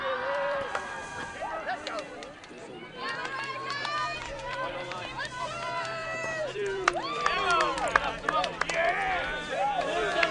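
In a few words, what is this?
people talking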